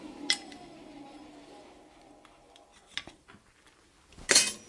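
Blacksmith's anvil and steel tooling ringing: a metallic ring fading away over about three seconds after a sharp tap half a second in, a few light clinks around three seconds, then a loud metal clank of steel on the anvil near the end.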